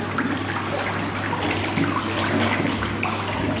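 Water splashing and sloshing in a hydrotherapy pool as a dog paddles, held up by a person wading beside it, over a steady low hum.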